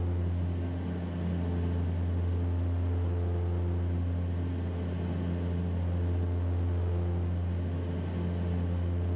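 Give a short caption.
Cabin noise of an Embraer EMB-120 Brasilia turboprop climbing after takeoff.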